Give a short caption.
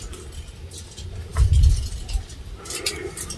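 Scattered faint clicks and taps.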